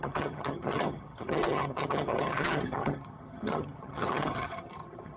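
Plastic lower front bumper panel of a Suzuki Alto being pulled down and opened by hand: a run of knocks, clicks and rattles in short clusters.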